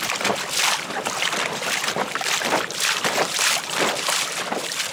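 Water splashing and hissing against the hull of a small inflatable dinghy moving across choppy water, in irregular surges.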